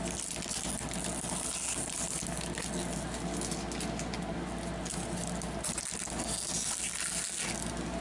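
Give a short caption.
Hockey card pack wrapper being torn open and crinkled by hand.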